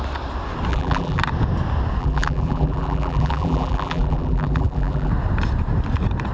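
Wind rumbling on the microphone of a moving bicycle, with scattered clicks and rattles from the bike, and a quick run of them near the end.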